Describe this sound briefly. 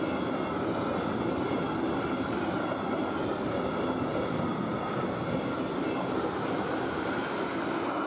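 A long coal train of hopper wagons, hauled by two DB Schenker class 189 electric locomotives, passes close by. Its wheels keep up a steady rumble on the rails, with faint high ringing tones.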